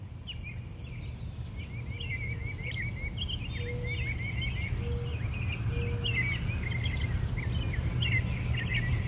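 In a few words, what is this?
birds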